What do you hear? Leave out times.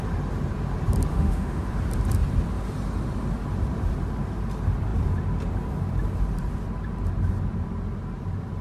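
A car pulling away from a stop.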